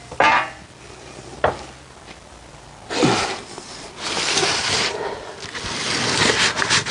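Metal pizza peel scraping and sliding over the stone floor of a wood-fired oven as a sheet of loaves is pushed in: a steady scraping sound from about three seconds in, turning into a quick run of clicks and small knocks near the end.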